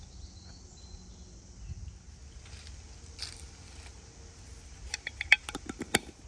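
A quick run of sharp clicks and light clinks from glass spice jars and a spoon being handled at a bowl of falafel mix, about three-quarters of the way in, with a few scattered clicks before it.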